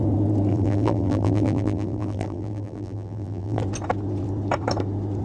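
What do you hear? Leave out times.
Knife cutting raw chicken breast on a plastic cutting board and hands handling the wet meat: scattered soft clicks, knocks and squishes over a steady low hum.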